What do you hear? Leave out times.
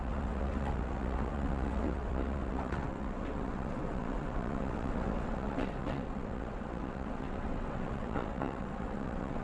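JR 313 series electric train running along the track, heard from the cab: a steady rumble of wheels on rail with occasional clacks.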